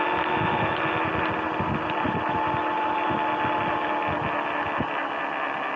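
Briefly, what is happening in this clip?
Sur-Ron X electric dirt bike cruising: a motor and drivetrain whine made of several steady tones that drift slowly in pitch with speed, over tyre and wind noise, with scattered sharp ticks.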